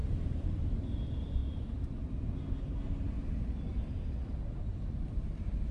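Steady low rumble of city road traffic and wind on the microphone of a moving bicycle. A short high-pitched tone sounds near the end.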